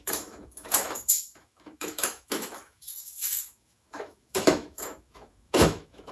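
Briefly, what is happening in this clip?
Small toys and odds and ends being rummaged through and picked out of a plastic storage bin.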